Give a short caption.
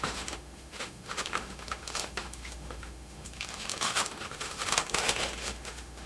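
Packaging in gloved hands crinkling and rustling.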